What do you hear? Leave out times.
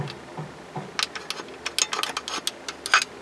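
Irregular light clicks and clinks of small metal distributor parts and hand tools being handled during reassembly.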